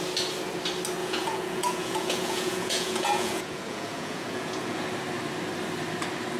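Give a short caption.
A metal spatula and spoon scraping and tapping against a stainless steel wok while bean paste fries slowly on a low flame with a light sizzle, over a steady hum.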